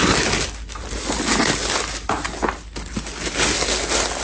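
Plastic wrapping crinkling and rustling in irregular crackles as a cardboard box is pulled out of it by hand.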